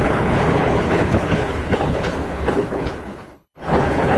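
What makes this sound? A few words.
metro train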